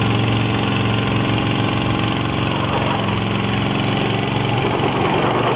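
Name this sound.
truck engine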